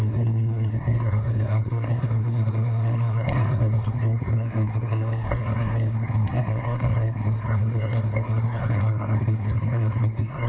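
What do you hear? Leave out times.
Steady low rumble of a bicycle riding on wet pavement, picked up through a handlebar-mounted action camera, with road traffic alongside.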